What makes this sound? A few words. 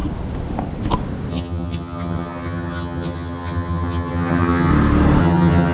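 vehicle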